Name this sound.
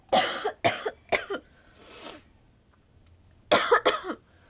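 cough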